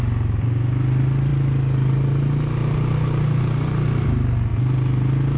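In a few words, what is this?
ATV engine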